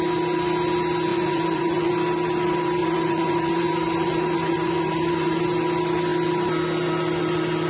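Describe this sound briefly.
Benchtop thickness planer running continuously as thin wooden strips are fed through it, a steady machine whine.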